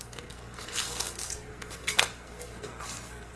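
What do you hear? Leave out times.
Clear plastic wrapper on a stack of trading cards being handled, crinkled and torn open.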